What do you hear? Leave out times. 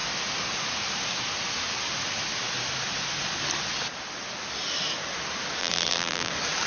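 Short tearing and chewing sounds of a tangerine being peeled by hand and eaten.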